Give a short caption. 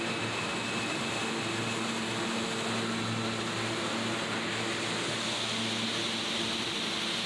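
New York City Subway R160A train pulling into an underground station and coming to a stop.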